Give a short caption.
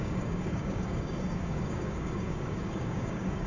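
Car driving at highway speed, heard from inside: a steady low rumble of tyres and engine.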